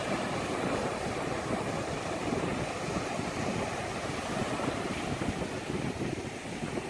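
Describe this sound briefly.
Small waves breaking and washing up on a sandy beach, with wind on the microphone.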